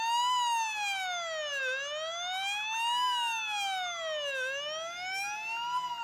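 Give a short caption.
Police car siren wailing.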